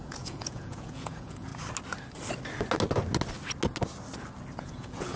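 A few sharp knocks and clicks as a new slide ski is handled and pressed into place under an RV slide-out, bunched about three seconds in and again near the end, over a low steady hum.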